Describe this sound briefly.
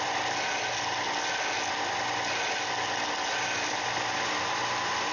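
Ryobi belt sander running steadily with a steady motor whine.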